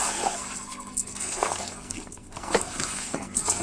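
Spice-coated raw mango pieces being tossed and turned by hand in a plastic tub: irregular soft clicks and squelches as the pieces knock together and against the tub's sides.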